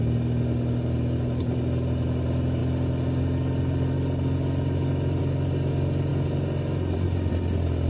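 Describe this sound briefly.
Motorcycle engine running steadily under way.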